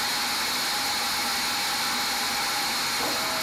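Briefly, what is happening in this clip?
Log band saw running loud and steady, its blade cutting through small teak logs.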